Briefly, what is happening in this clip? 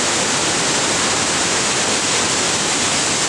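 A large curtain waterfall pouring steadily: an even, unbroken rush of falling water.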